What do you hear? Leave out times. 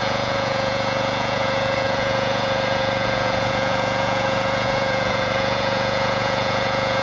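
Engine of a Pasquali XB40 two-wheeled tractor running steadily at one even pitch while it drives a rotary plough through the soil.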